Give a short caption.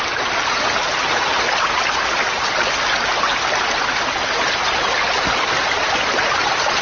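Waterfall and stream water rushing steadily, an even splashing noise with no change.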